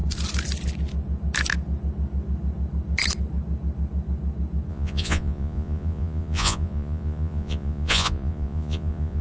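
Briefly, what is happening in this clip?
Machinery running with a fast, even low pulsing, overlaid by irregular sharp mechanical clicks and ticks, like gears and levers snapping into place.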